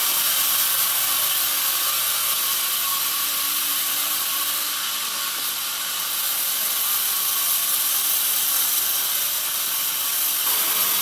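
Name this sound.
bandsaw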